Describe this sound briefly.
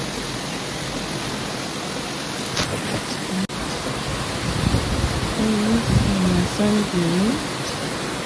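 Steady rain falling, an even hiss that runs on unchanged.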